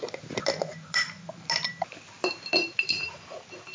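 A husky's teeth knocking against a glass jar as he licks and bites at its mouth: about six sharp clinks, several leaving a short glassy ring, with a last knock near the end.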